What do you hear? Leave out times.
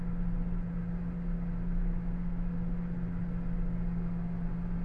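Fendt combine harvester's diesel engine running steadily while the machine drives along the road, a constant loud drone with a strong steady hum.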